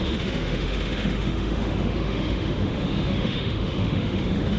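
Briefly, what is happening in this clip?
Steady running rumble of trains in motion, heard from a carriage window as two trains run side by side.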